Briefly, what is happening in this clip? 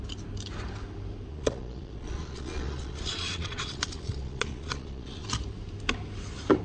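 Paper pages of a paperback book being leafed through and rustling, with scattered light taps and clicks from handling, over a steady low room hum.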